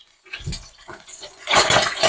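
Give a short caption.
Whitebait frying in hot oil in a wok, sizzling, with clicks and scrapes of a slotted spatula turning the fish.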